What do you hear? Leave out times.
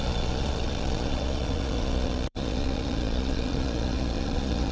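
Motorcycle engine running under way, heard from the rider's seat with wind and road noise over it.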